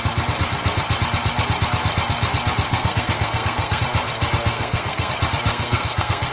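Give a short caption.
Honda XRM110's single-cylinder four-stroke engine running steadily at idle with a fast even pulse, on its newly fitted four-pin Skygo CDI and new spark plug.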